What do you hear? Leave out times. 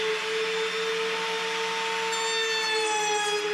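Table-mounted wood router running at high speed, a steady high whine with a hissing cutting noise as an oak board is fed along the fence past the bit. The whine sags slightly in pitch now and then as the bit takes load.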